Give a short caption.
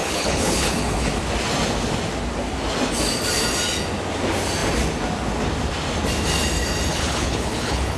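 Long Island Rail Road passenger cars rolling past close by at platform level: a steady rumble of steel wheels on rail.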